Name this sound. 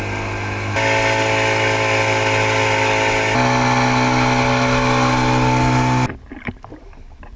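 outboard engine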